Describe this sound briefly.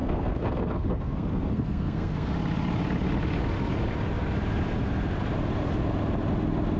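Motorcycle riding at road speed, its engine running under heavy wind rush on the microphone.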